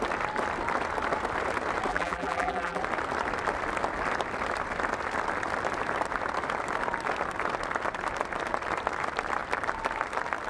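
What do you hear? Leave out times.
A large stadium crowd applauding steadily and without a break, a dense mass of clapping.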